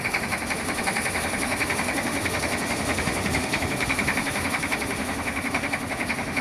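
Boat engine running steadily with a rapid, even pulse.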